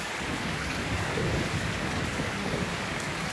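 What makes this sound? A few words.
rain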